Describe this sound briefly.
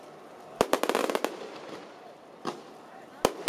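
Aerial fireworks bursting.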